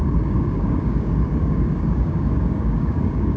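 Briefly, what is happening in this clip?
Steady cabin roar of a Boeing 737 MAX 8: its CFM LEAP-1B engines and the rush of airflow past the fuselage, heard inside the passenger cabin, even and unchanging throughout.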